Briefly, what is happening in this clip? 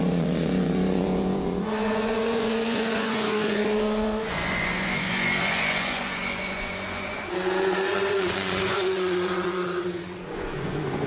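Engines of sport motorcycles and cars accelerating hard past, several in turn, each climbing in pitch through the gears and falling away as it passes.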